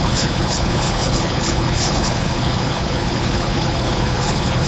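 Charcoal pencil scratching lightly on sketchbook paper in short strokes, several in the first couple of seconds and a few more near the end, over a steady low room hum.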